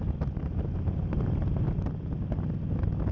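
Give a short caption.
Wind buffeting the microphone on a moving motorcycle, over the low running of a 2009 Harley-Davidson XLC Sportster's air-cooled V-twin engine.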